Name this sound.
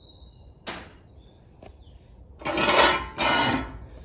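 metal clatter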